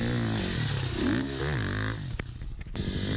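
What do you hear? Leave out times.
Dirt bike engine under hard throttle on loose ground, revving up and easing off several times in quick succession as the rider works through the throttle and gears. A few short knocks and clatters are mixed in.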